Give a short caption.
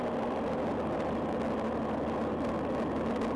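Motorcycle engine running at road speed, its pitch rising and falling gently as the throttle is worked through the curves, over a steady rush of wind and road noise.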